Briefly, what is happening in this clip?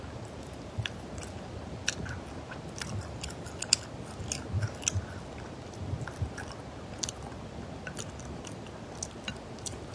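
Close-up chewing and wet mouth sounds of a person eating cooked crayfish, with many sharp clicks and crackles from the shells.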